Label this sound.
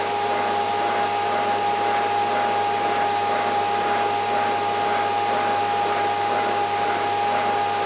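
testing machine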